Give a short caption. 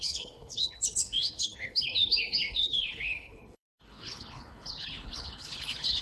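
Wild birds chirping and singing.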